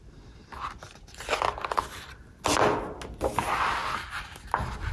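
Pages of a picture book being turned and pressed flat by hand: paper rustling and crinkling in several short bursts, the loudest about halfway through, with a sharp tap near the end.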